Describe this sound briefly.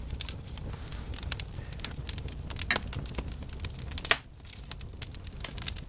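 Wood fire burning in a wood stove, crackling with sharp pops and snaps at irregular intervals over a low steady rumble.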